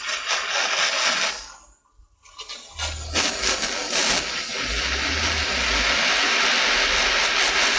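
Handheld butane canister torch burning with a steady hiss while heating a metal joint for brazing with low-temperature flux-cored wire; the hiss drops out briefly about one and a half seconds in, then runs on evenly.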